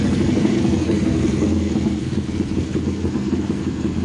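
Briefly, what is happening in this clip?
Single-cylinder air-cooled four-stroke motorcycle engine idling steadily.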